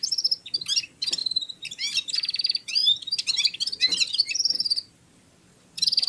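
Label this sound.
songbird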